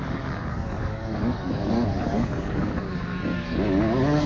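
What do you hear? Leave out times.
Motocross bike engine revving hard while being ridden, heard from a helmet-mounted camera with wind noise.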